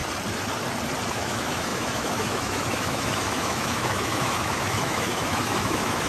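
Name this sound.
stream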